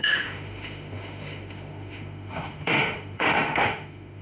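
A metal spoon clinks against a ceramic plate with a brief ring, then clatters and scrapes against the dishes a few times about three seconds in while marinade is scooped onto chicken.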